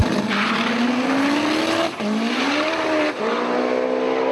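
Chevy Cobalt drag car's heavily modified turbocharged LNF four-cylinder accelerating hard down the strip from the launch. Its pitch rises, drops abruptly at gear shifts about two seconds in and again about three seconds in, then holds high.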